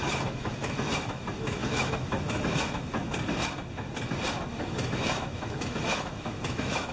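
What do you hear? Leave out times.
Water-powered up-and-down frame saw (oppgangssag) running and cutting a large pine log.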